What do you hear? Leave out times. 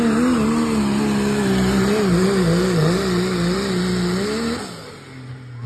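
Diesel 4x4 pickup truck at full throttle pulling a sled.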